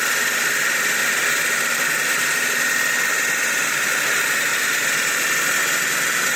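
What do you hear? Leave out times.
Remote-controlled concrete floor saw running steadily at constant load, its blade cutting concrete with a continuous grinding whine over the machine's drone.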